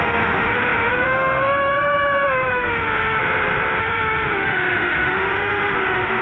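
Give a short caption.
Quadcopter drone's motors and propellers whining, the pitch rising and falling as the throttle changes.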